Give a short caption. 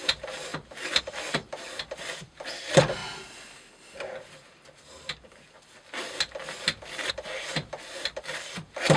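A Maxamet knife blade in a rope-cutting rig slicing repeatedly through thick twisted rope.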